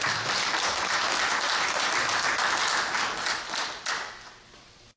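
Audience applauding, a dense patter of many hands clapping that dies away about four seconds in, and the sound cuts off abruptly a second later.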